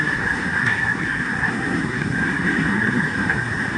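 Loaded railway hopper car rolling slowly over yard track: a steady low rumble with a steady hiss above it and a couple of faint clicks.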